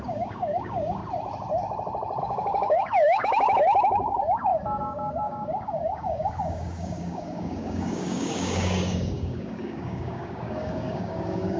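A siren-like yelp sweeps quickly up and down, about two sweeps a second, through the first half as the bus convoy passes. A short multi-tone horn chord sounds partway through. After that comes the rush of a heavy vehicle going by, then a lower wavering horn or engine tone near the end.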